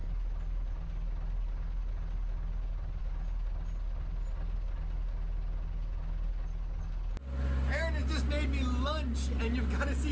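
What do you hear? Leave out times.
A boat's inboard engine running underway, a steady low drone heard from inside the cabin.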